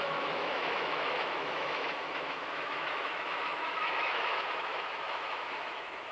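A train passing on the rails, its wheels clattering. The sound starts abruptly and fades away near the end.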